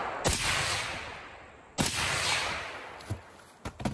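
Two shots from an 11.5-inch AR-15 pistol, about a second and a half apart, each with a short echo tail dying away over about a second. A couple of faint clicks follow near the end.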